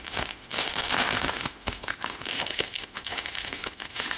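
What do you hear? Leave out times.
Clear plastic cellophane sleeve crinkling as hands pull it open around sticker sheets, in irregular crackles.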